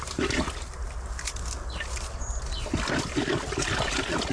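Water sloshing and splashing as hands work in a flooded eel hole, with irregular splashes thickening from about three seconds in over a steady low rumble.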